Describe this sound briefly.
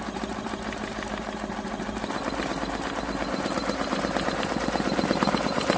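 DOIT DT1201 single-head 12-needle computerized cap embroidery machine stitching a design onto a cap.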